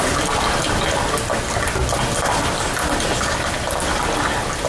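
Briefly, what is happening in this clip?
Keurig Special Edition single-cup coffee maker brewing.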